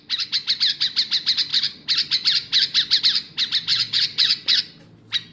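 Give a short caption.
Caged bulbul chirping loudly in a rapid, almost unbroken chatter of short, high notes, with only brief pauses.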